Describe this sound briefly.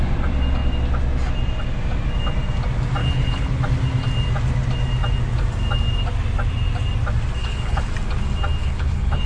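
DAF CF 450 truck's reversing alarm beeping in a steady, evenly spaced run over the diesel engine's low rumble, heard from inside the cab.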